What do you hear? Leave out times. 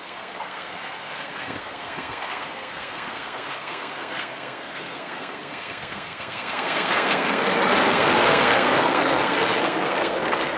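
F/A-18 fighter jet engines passing overhead.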